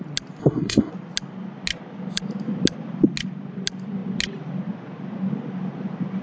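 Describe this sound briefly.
Computer mouse clicking irregularly, a couple of dozen short sharp clicks.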